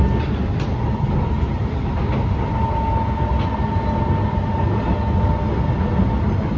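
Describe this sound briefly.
Interior of a Kawasaki C151 metro train pulling away and running.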